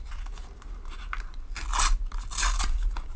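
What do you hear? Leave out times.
A Panini sticker packet being torn open by hand, its wrapper ripping and crinkling in several short bursts.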